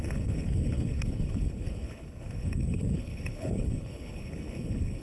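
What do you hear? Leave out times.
Wind buffeting a helmet-mounted camera's microphone on a fast descent down a dirt trail, with a low rumble from tyres on dirt that swells and fades, and a few sharp clicks and rattles from the bike over rough ground.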